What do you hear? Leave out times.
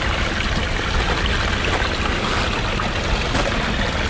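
Steady trickling and splashing of running water into a pond.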